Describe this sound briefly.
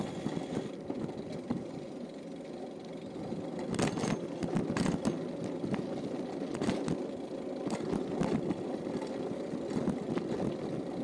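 Steady rumble of a bicycle ride on asphalt, with wind on the microphone and tyre noise, broken by frequent short rattles and clicks from the bike.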